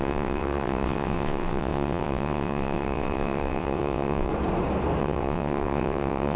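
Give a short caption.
Steady jet aircraft noise on an airport apron.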